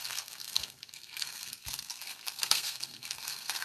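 Black plastic foil sachet crinkling and crackling in irregular bursts as it is squeezed and pulled at by hand to get it open; it is hard to open.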